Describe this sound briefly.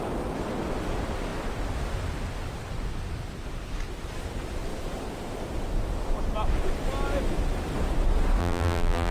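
Surf breaking and washing up the beach.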